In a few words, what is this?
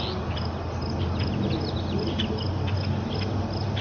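insect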